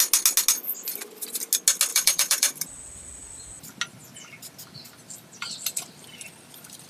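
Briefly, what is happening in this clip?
Metal tools clinking and knocking against the rusted steel head tube and headset of a bicycle frame being dismantled.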